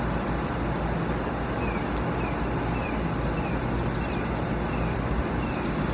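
Steady outdoor background rumble and hiss, with a small bird repeating a faint, short falling chirp about twice a second from about one and a half seconds in.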